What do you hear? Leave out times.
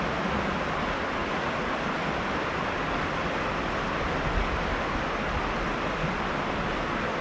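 Steady, even rushing of river water.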